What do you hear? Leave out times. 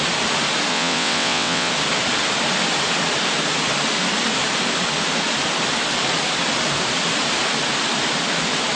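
Minoo Falls, a tall waterfall plunging into its pool: falling water rushing steadily and evenly throughout.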